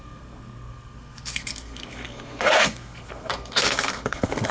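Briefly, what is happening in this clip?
Plastic wrapping and a sealed trading-card pack being torn open and crinkled by hand, with a few sharp clicks from the cardboard box.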